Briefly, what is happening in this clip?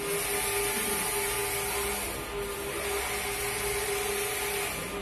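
Large-format inkjet printer printing a flex vinyl banner: a steady hum and hiss as the print-head carriage sweeps across the roll.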